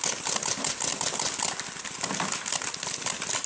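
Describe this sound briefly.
Paintball markers firing from several players at once, a dense, irregular run of sharp pops overlapping one another.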